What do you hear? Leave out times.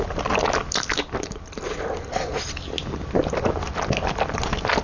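Close-miked ASMR eating.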